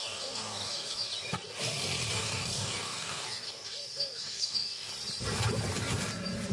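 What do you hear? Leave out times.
Birds chirping over a steady, noisy natural background.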